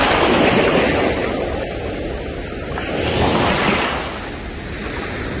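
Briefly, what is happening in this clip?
Small sea waves washing in on a shallow sandy shore.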